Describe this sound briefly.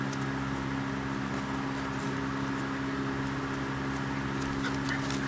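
Five-week-old golden retriever puppies giving a few short, high squeaks and yips.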